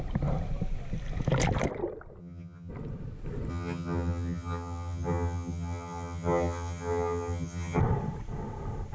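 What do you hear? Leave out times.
Muffled river water heard through a submerged camera.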